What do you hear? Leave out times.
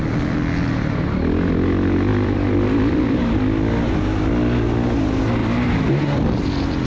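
Honda CRF450 motocross bike's single-cylinder four-stroke engine running hard while being ridden, its revs rising and falling again and again, with wind rushing over the microphone.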